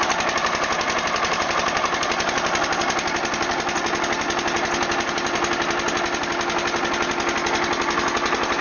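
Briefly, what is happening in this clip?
Single-cylinder 8 hp diesel water-pump engine running steadily with a rapid, even firing beat, along with water gushing and splashing from the pump's outlet pipe into a channel.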